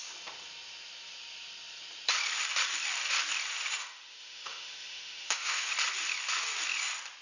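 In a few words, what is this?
RC car motor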